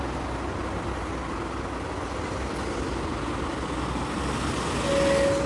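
Road traffic: a steady rumble of passing cars and other vehicles, swelling as one vehicle passes near the end.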